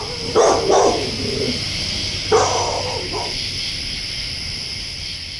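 A dog barking about four times in the first three seconds, over a steady high-pitched background drone that fades out near the end.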